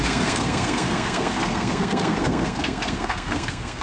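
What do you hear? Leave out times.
Komatsu crawler bulldozer at work: its diesel engine running steadily under load, with a dense clatter of knocks and rattles from the steel tracks.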